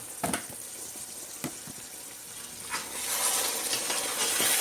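Thick chicken masala sizzling as it cooks down in a steel pot, with two sharp knocks in the first two seconds. From about three seconds in the sizzling grows louder and stays up as the masala is stirred.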